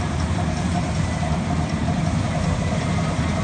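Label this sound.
combine harvester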